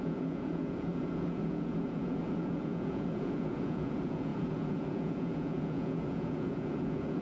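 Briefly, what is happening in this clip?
Matterhorn Gotthard Bahn electric rack train running on the cogwheel section, a loud steady drone of the motors and rack gearing with a low humming tone that never changes.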